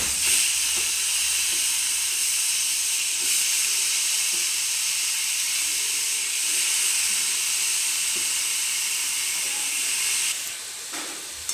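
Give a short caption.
Diced chayote and chana dal sizzling steadily in hot oil in an iron kadai.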